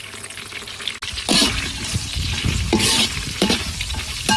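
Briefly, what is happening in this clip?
Chopped garlic and star anise sizzling in hot oil in a metal wok.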